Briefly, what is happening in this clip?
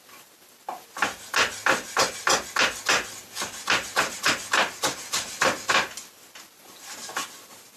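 Kitchen knife chopping herring on a wooden cutting board.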